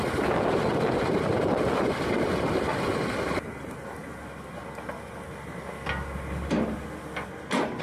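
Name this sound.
excavator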